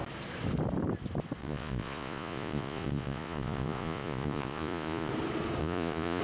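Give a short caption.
Old farm machinery running.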